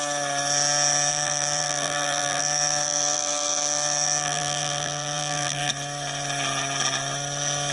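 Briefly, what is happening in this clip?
Greenworks 40V cordless string trimmer's electric motor spinning up at once and running with a steady high whine while edging ground cover; the pitch dips briefly a few times as the line takes the load.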